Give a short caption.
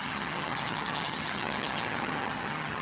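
Outdoor ambience: a steady background rumble and hiss.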